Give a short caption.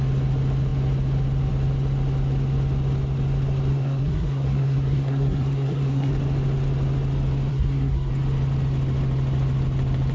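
Helicopter in flight heard from inside its cabin: a loud, steady low drone of engine and rotor.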